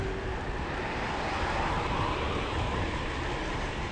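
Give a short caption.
Motor traffic, among it a school bus, passing along a street, heard from a moving bicycle over a steady rumble of road and wind noise. The vehicle sound swells and fades several times.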